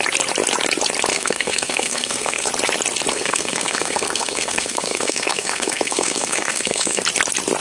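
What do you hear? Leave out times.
A thin stream of water from a small DC-motor pump's clear plastic outlet hose pours and splashes into a shallow pool of water, a steady fine crackling splash.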